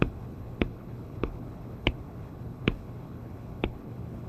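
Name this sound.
footsteps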